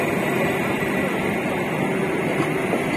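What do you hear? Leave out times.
Vande Bharat Express electric multiple-unit train passing close by, its wheels running on the rails in a steady noise.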